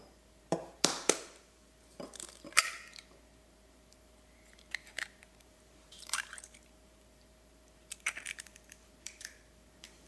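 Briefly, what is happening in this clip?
Plastic cling film crinkling as it is wrapped around a disc of dough. After a pause, eggs are tapped and cracked into a stainless steel bowl, a series of sharp clicks and knocks.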